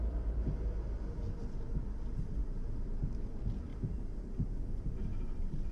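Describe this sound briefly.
Low, steady rumble of a car's engine and tyres, heard from inside the cabin as it rolls slowly forward at low speed, with a few light knocks.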